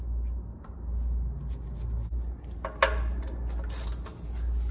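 Hand tools handled under a car: one sharp metallic clack about three seconds in and a short scrape about a second later, over a steady low hum.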